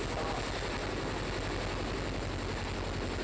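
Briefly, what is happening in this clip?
Boeing-Vertol CH-47 Chinook twin-engine tandem-rotor helicopter hovering low, its two rotors beating in a rapid, steady, deep chop, with a thin high-pitched whine running steadily throughout.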